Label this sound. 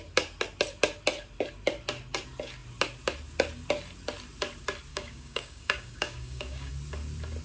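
spoon on bowl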